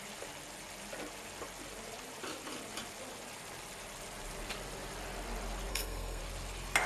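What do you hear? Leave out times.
Prawn curry frying with a steady sizzle in a nonstick frying pan.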